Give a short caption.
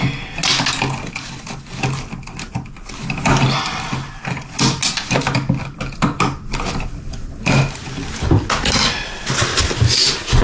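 Irregular clicks, snips and knocks of hand tools: wire cutters snipping the house wiring short in the outlet boxes, and tools and parts clattering as they are handled and set down.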